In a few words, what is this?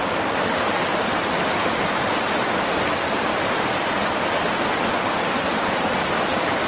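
rushing water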